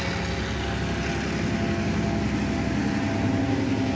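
Sri Lanka Railways M2D class diesel locomotive running under power as it pulls a passenger train away from the station. It grows louder about three seconds in as the locomotive comes alongside.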